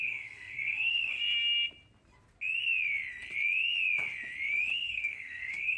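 PASS (personal alert safety system) alarm on a firefighter's SCBA pack sounding its man-down signal: a loud tone sweeping up and down about once a second. About one and a half seconds in it switches briefly to steady beeping tones, stops for half a second, then starts sweeping again, with a faint knock or two as the pack is handled.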